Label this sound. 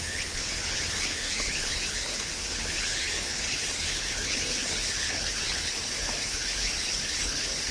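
insects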